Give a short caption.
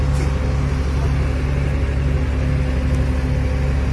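Heavy diesel engine of a lifting crane running steadily.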